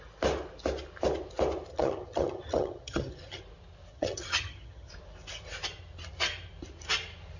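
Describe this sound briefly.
Cleaver mincing soaked shiitake mushrooms on a cutting board.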